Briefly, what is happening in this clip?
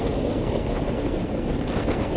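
Wind rushing over the microphone, with a Harley-Davidson Sportster's V-twin engine running steadily beneath it at cruising speed.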